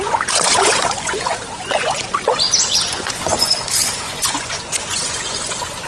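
A small bass tossed back by hand splashes into the creek about half a second in, the loudest sound, followed by softer trickling and lapping water and a few light clicks.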